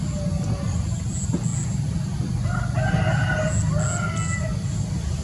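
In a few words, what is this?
rooster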